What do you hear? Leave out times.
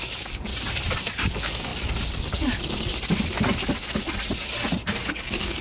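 Water spraying from a garden hose onto an aluminum bumper while it is wet-sanded by hand with 600-grit sandpaper: a continuous hiss of spray with the scrub of the paper rubbing on the metal.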